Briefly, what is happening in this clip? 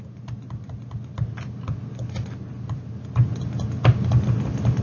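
Stylus tapping and scratching on a pen tablet while an equation is handwritten.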